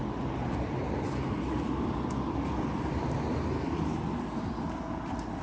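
Road traffic: cars passing on a main road, a steady rumble of engines and tyres.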